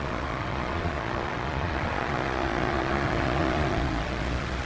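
Steady outdoor city noise: a hum of traffic and car engines with a faint steady tone, swelling slightly about halfway through.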